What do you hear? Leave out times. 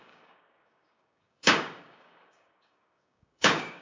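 1943 Mauser HSc .32 ACP pistol firing single shots, each with a short echo.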